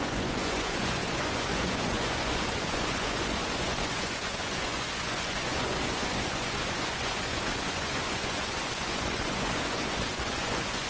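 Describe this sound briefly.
Loud, even static hiss from an analog FPV video link.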